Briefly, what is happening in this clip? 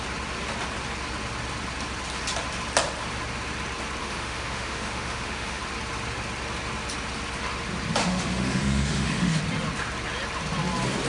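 Large diesel truck engine running steadily.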